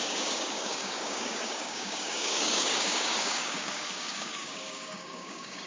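Small sea waves breaking and washing up a sandy shore, a steady rush that swells about halfway through.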